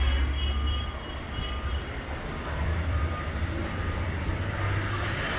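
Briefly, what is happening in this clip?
Street traffic with a vehicle's reversing alarm beeping at an even pace almost the whole time, over a continuous low rumble.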